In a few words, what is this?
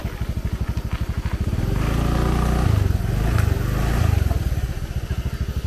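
motorcycle engine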